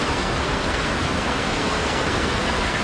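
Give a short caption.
Steady rush of a fast, shallow river running over rocks, with wind rumbling on the microphone. The tone of the rush shifts abruptly a few times.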